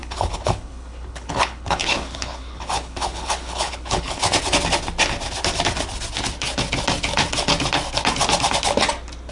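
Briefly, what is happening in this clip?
Paintbrush dabbing and scrubbing paint onto textured foam roof tiles: a quick run of short scratchy brush strokes.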